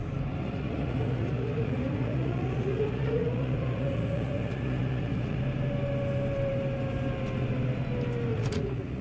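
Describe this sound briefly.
New Holland tractor's engine running under load while it pushes a front snowplow.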